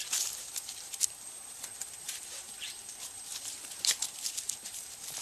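Norrbottenspets puppies' paws rustling and crackling through dry fallen leaves: irregular small crunches and clicks as they walk and sniff about.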